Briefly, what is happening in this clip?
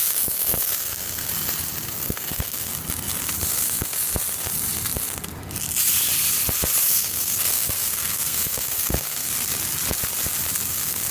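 Beef fillet searing in a hot cast-iron frying pan: a steady sizzle with fat crackling and spitting, and sharp clicks of metal tongs against the pan as the meat is turned onto its sides.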